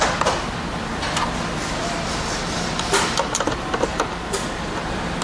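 A 3/8 nut driver tightening the nuts on a relay board: scattered light clicks and taps, bunched about half a second in and again around three and a half seconds in, over a steady low hum.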